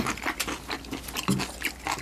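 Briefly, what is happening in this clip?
Close-miked chewing: scattered wet mouth clicks and smacks of food being eaten.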